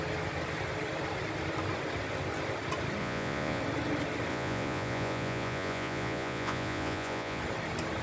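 Steady drone of a running machine, with a low hum, and a few faint light clicks in the second half.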